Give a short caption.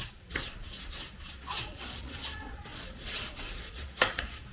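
Silicone pastry brush rubbing and dabbing glaze onto risen bread dough in metal loaf tins, a soft repeated brushing with scattered light taps and a few sharper clicks.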